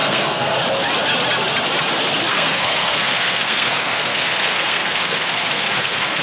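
A studio audience laughing and applauding, heard on an old, narrow-band radio recording. The noise dies down near the end.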